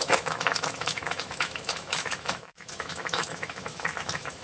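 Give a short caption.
Coconut-milk chicken and cha-om curry simmering in a pan: faint, dense bubbling and popping.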